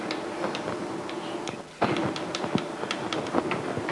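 Chalk writing on a blackboard: faint, quick taps and short scrapes as capital letters are written, about three to four strokes a second.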